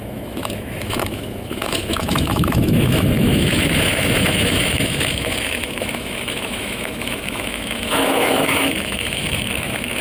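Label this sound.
bicycle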